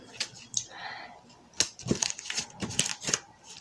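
Clear glitter slime being kneaded, stretched and pressed on a counter by hand, giving irregular wet clicks and crackles.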